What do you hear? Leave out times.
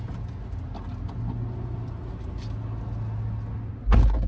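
Low steady hum of a car.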